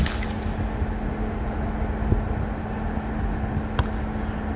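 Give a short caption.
Volleyball struck by a hand.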